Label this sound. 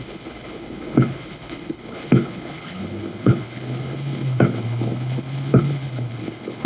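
click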